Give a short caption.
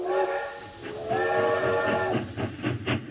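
Steam locomotive whistle giving two short blasts of several tones together.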